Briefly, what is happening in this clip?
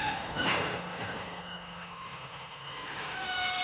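A long freight train of tank wagons rolls past on the rails with a steady rolling noise.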